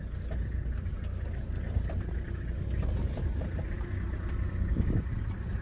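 Open-sided safari vehicle driving over rough ground: a steady, loud engine and road rumble with a few faint rattles.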